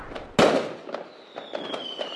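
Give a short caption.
Fireworks bursting: five sharp bangs, each trailing off in crackle. A thin whistle falls in pitch between the third and fourth bangs.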